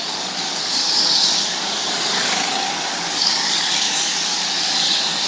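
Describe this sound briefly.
Small go-kart engines running hard around an indoor track.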